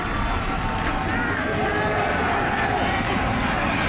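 Stadium crowd noise at a football game during a live play, with scattered faint shouts and a few sharp knocks, growing slightly louder as the play goes on.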